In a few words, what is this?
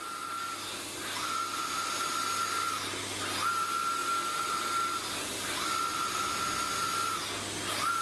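printer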